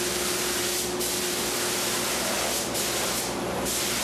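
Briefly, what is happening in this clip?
Gravity-feed compressed-air paint spray gun hissing steadily as clear coat is sprayed.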